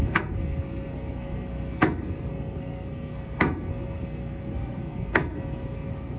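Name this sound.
engine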